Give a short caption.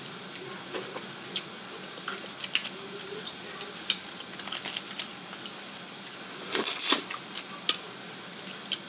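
Boiled crawfish being peeled and eaten up close: shells cracking and tearing, with wet squishing, in scattered small crackles.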